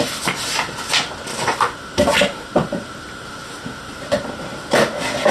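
Cardboard box being handled and opened by hand: scattered rustles, scrapes and light taps as the lid of a white inner box is worked open, with one sharp knock about four and a half seconds in, the loudest sound.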